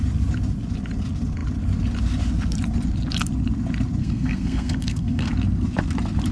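A person chewing food, with short clicks and scrapes of a spoon in a plastic MRE pouch of chili, over a steady low rumble.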